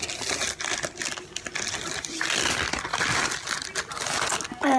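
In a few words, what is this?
plastic bag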